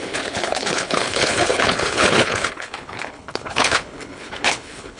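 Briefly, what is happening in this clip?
A clear plastic zip-lock bag crinkling and rustling as hands handle it and pull it open, with the folded latex catsuit sliding out.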